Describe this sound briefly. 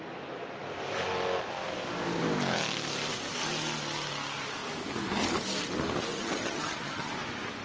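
Racing Chevrolet V8 of a Lola T70 Mk3 coupé driven hard on track, its revs climbing repeatedly through the gears and dropping on lifts and downshifts, growing loud as the car passes by several times.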